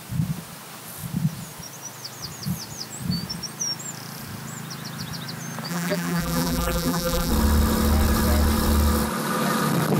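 A small bird sings a quick series of high, falling notes over scattered low thuds. About two-thirds of the way through, a motor engine starts up with a steady throb and becomes the loudest sound. It changes about a second before the end and keeps running.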